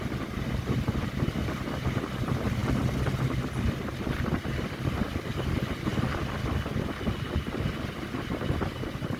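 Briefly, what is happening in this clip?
A vehicle driving at a steady speed, its engine humming low under wind buffeting the microphone and road noise, as heard from an open side window.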